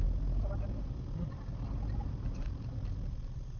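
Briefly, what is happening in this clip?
Steady low rumble of a Maruti Suzuki WagonR driving, its engine and road noise heard from inside the cabin.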